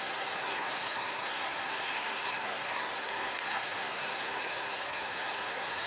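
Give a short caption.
Ford 7.3-litre V8 turbo diesel idling steadily.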